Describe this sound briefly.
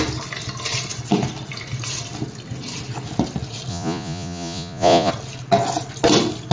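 Soaked rice and lentils sliding wetly out of a steel bowl into a pressure cooker of water.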